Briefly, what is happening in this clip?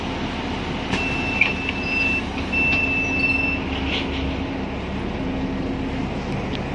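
Inside a city bus: a high warning beeper sounds in short runs of beeps while the bus stands with its door open.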